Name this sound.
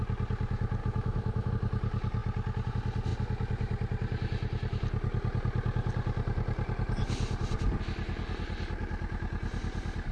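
motorcycle engine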